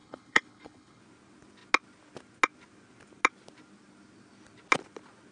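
Sharp, irregular taps of typing on a smartphone's on-screen keyboard, about seven in all, roughly a second apart.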